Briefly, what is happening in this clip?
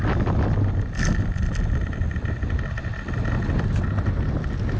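Wind rushing over a bicycle-mounted action camera's microphone while riding, a steady rumbling rush mixed with road noise.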